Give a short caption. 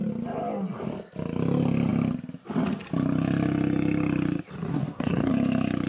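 Male lions roaring and snarling in a fight.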